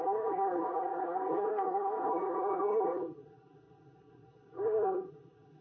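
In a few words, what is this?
train horn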